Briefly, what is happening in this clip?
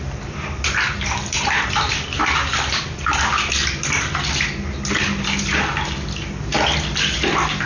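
Water splashing and dripping in irregular strokes as a hand scoops water from a plastic dipper and washes it over a baby macaque, over a steady low hum.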